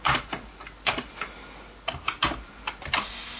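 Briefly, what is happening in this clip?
Keystrokes on a Commodore 64 keyboard, single clicks and short runs, typing a disk load command.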